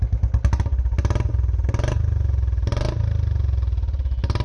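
Royal Enfield Bullet Standard 350's single-cylinder engine running through an aftermarket long 'Punjab'-style silencer, its even idle thud giving way to several quick throttle blips with sharp cracks. The note through this pipe is bass-heavy, muffled somewhat by the retained catalytic converter.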